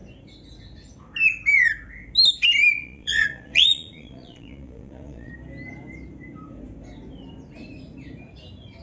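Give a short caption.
Black-breasted oriental magpie-robin (kacer) singing in loud bursts of rapid, sweeping notes.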